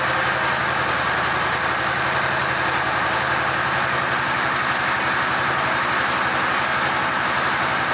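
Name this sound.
motorcycle engine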